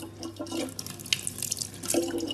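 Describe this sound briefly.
Thin stream of tap water running from a faucet into a plastic water jug in a sink, with a steady splashing hiss.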